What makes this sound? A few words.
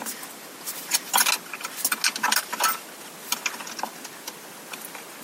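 handling noise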